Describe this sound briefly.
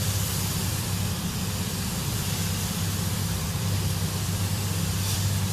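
Gravity-feed compressed-air spray gun hissing steadily as it sprays metallic paint.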